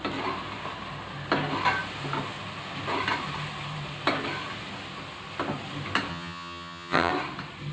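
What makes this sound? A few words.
stirring pot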